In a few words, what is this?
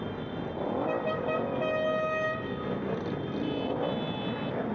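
motorcycle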